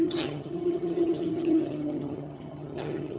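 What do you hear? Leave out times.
Tap water running steadily into a bathroom sink basin.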